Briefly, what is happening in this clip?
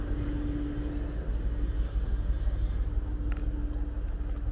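Heavy diesel truck engine idling, with a steady machinery hum of two held tones.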